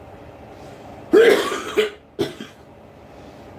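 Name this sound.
cough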